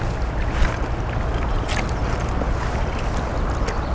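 Shallow, fast-flowing brook rushing steadily over rocks close by, with a low rumble beneath, and a couple of faint knocks about one and two seconds in.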